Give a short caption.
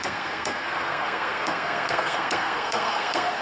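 Steady hum of distant road traffic, with sharp knocks cutting through it: a few scattered ones.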